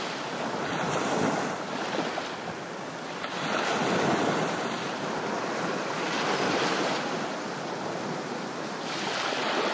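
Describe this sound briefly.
Ocean surf: waves washing in and drawing back.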